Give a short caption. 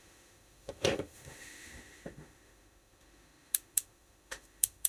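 Hand wire stripper and crimping tool at work on electrical wire: scattered sharp clicks and snips as insulation is stripped and connectors are crimped on.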